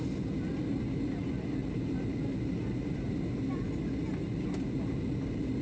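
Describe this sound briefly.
Steady low drone of a Boeing 737 airliner in flight, engine and airflow noise heard inside the cabin.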